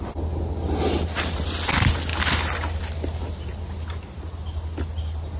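Footsteps rustling through dry leaf litter, with one louder crunch about one and a half seconds in and a few lighter clicks after it.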